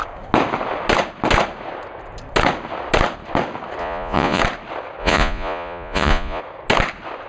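Pistol shots fired in a timed IDPA course of fire: about ten sharp reports at an uneven pace, several coming in quick pairs about half a second apart, with longer pauses between as the shooter moves between targets.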